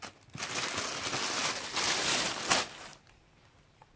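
Tissue paper rustling and crinkling as it is pulled open and pushed aside inside a cardboard box, stopping about three seconds in.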